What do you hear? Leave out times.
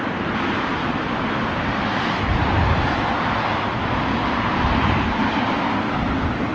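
Boeing 777-300ER's GE90-115B jet engines at taxi power, a steady whining roar.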